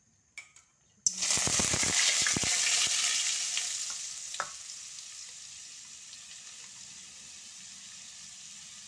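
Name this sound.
frying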